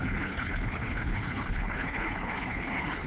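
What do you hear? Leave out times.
Electric mountain bike ridden over packed snow: a steady rush of wind on the microphone and the tyres rolling on snow, with a steady high whine from the motor running throughout.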